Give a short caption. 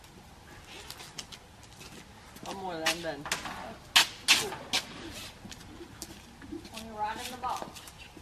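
Scattered light clicks and faint voices.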